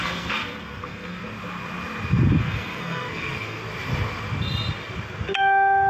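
Steady outdoor background noise. Near the end a single loud, steady horn-like tone starts suddenly and holds for about a second and a half.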